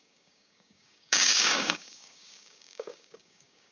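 Stick-welding arc struck by an electrode on steel plate, run off a LiFePO4 battery: a sudden loud, harsh burst of noise about one and a half seconds in, lasting just over half a second before it cuts off. Two brief fainter pops follow about a second later.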